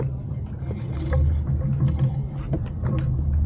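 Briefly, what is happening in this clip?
A Hustler 35 yacht under sail: a rumble of wind on the microphone and washes of water along the hull, with scattered knocks and clicks from the boat's fittings.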